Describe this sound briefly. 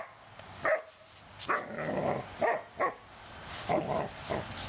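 Newfoundland puppy barking in play, about a dozen short, sharp barks at irregular intervals, some in quick pairs.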